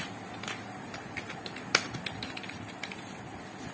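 Computer keyboard keystrokes: a dozen or so irregular clicks, the sharpest about two seconds in, over a faint steady low hum.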